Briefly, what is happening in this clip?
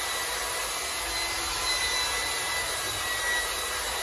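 Corded electric polisher running steadily with a compound-loaded pad on a plastic headlight lens.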